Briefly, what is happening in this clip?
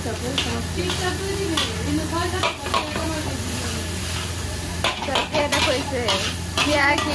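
Metal spatula scraping and clanking against a stainless steel wok at irregular intervals as fried rice is tossed and stirred, over a steady sizzle and a low hum.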